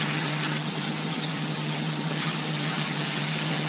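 Green herb seasoning sizzling in hot oil in a wok, an even frying hiss, with a steady low hum underneath.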